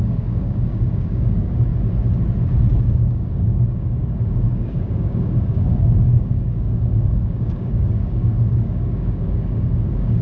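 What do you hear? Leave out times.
Car driving along a road, heard from inside the cabin: a steady low rumble of road and engine noise.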